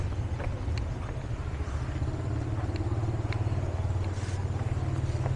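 A motor vehicle engine running steadily with a low rumble, with a few faint clicks over it.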